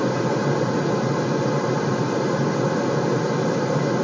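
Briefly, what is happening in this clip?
White-noise track: a steady, deep rushing noise that holds level without a break or change.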